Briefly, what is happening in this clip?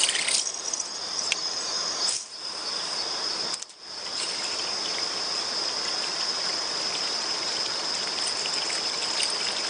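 Steady high insect chirring over a constant watery hiss.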